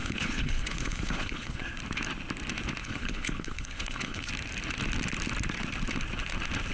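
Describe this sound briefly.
Downhill mountain bike rolling fast down a wet grass slope: a steady hiss of tyres on wet turf and spraying mud, with a run of clicks, rattles and knocks from the bike over bumps.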